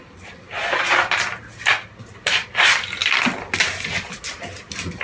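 A young mastiff rummaging with its toys on a tiled floor: irregular scuffling and rustling bursts with a few sharp knocks and clatters.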